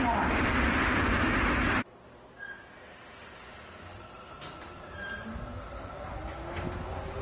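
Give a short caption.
Sapporo Subway Namboku Line train.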